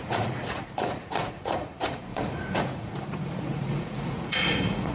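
Chef's knife chopping garlic cloves on a plastic cutting board: quick knife taps on the board, about three a second, then one louder knock near the end.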